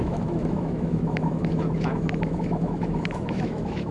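Vehicle riding along a rough dirt track, heard from inside the cabin: a steady low engine and road hum with frequent short, irregular rattles and clicks.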